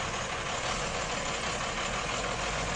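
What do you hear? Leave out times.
1992 Ford F800 single-axle dump truck manoeuvring with its engine running.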